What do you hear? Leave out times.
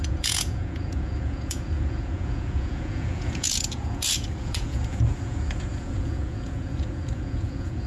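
Hand ratchet with a 5/16 socket working the fittings on a snowmobile oil injection pump.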